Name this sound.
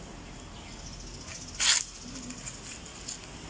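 rooster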